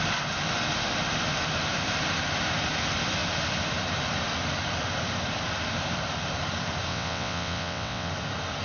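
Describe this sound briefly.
Massey Ferguson 7618 tractor and Pöttinger Impress 185V Pro round baler running steadily while baling barley straw: engine and baler machinery under load.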